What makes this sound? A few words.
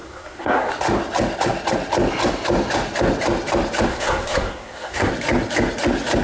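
knife chopping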